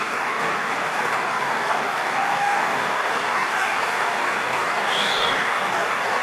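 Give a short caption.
Large audience applauding steadily.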